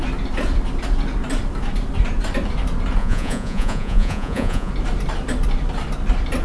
The antique clock repair shop in Carrick on Shannon is full of wonderful sounds. I wish I could have spent hours there.
Co. Leitrim, Ireland, 11 December